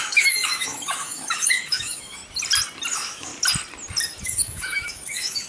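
A pack of African wild dogs making many short, high-pitched twittering squeals that overlap, dense at first and then thinning out. These are the pack's excited calls at a leopard up a tree.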